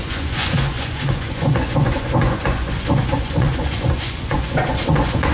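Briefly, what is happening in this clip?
A cloth wiping marker off a whiteboard in back-and-forth strokes.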